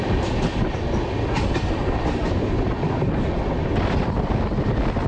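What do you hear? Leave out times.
Indian express train running on the rails, heard from an open coach door as it leaves a station and gathers speed: a loud, steady rumble of wheels and carriage, with a few sharp clicks as the wheels cross rail joints.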